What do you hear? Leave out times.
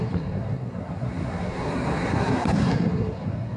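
Aerial firework shells bursting overhead.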